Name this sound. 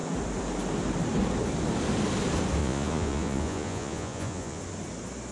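ocean waves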